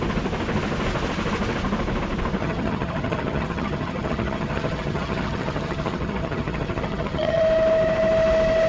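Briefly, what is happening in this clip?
Bulleid Battle of Britain Pacific steam locomotive 34053 Sir Keith Park, a three-cylinder 4-6-2, working under power with a steady loud running noise.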